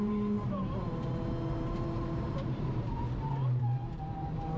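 Ford Fiesta ST rally car's 2.0-litre four-cylinder engine heard from inside the cabin, pulling hard under load. Its pitch drops at a gear change about half a second in, and near the end the note falls away briefly and changes pitch again as the driver comes off the throttle for a junction.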